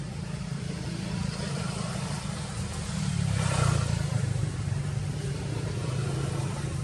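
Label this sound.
vehicle engine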